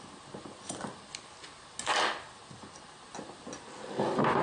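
Scissors and glass jars wrapped in jute twine being handled on a wooden table: faint snips of the twine, a sharp clack about two seconds in, and a louder rustling clatter near the end as the jars are lifted.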